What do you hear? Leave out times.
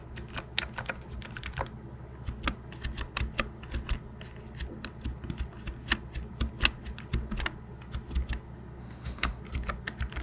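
Fingers typing on a backlit computer keyboard: a quick, irregular clatter of key clicks.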